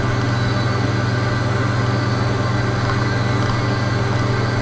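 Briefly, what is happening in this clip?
Steady low electrical hum with faint even hiss: the background noise of a home recording setup with nothing else going on.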